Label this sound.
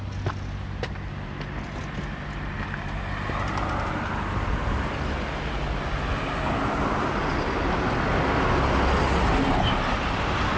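vehicle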